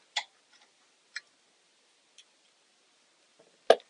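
A few light clicks about a second apart, then two louder knocks near the end, from the metal motor-mount bracket and parts of a treadmill drive motor being handled.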